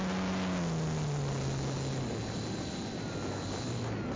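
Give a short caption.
Radio-controlled foam model airplane in flight, heard from a camera mounted on it: its motor and propeller drone loudly.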